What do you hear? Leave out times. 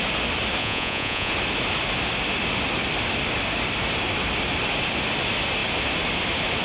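Steady rushing of whitewater rapids on a creek running high, an even unbroken noise with no separate splashes or knocks standing out.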